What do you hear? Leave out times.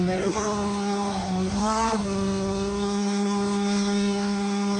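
Radio-controlled aerobatic plane's motor and propeller running while the plane hangs nose-up in a hover.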